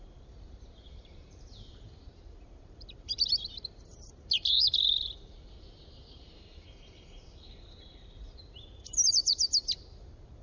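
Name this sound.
bird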